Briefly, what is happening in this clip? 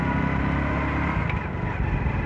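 Engine and road noise of a moving vehicle, heard on board while riding along a road, steady and loud.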